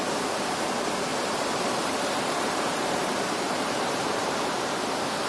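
Steady rushing of sea surf.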